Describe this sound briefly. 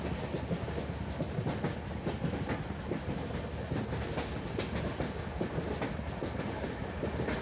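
Running noise of an LHB passenger coach at speed: a steady rumble with wheel-on-rail clatter.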